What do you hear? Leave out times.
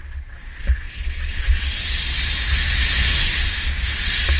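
Skis hissing and scraping over snow on a downhill run, with wind buffeting the microphone.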